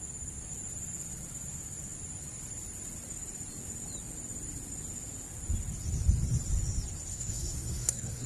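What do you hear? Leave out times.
Insects trilling continuously in two steady high pitches.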